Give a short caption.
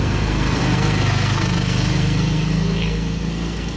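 Two motor vehicles passing by, each a low engine drone that swells and fades.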